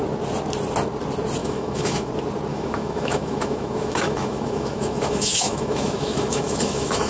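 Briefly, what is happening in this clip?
Clear acrylic hamster-cage panels being handled and fitted together: scattered light clicks and taps of hard plastic.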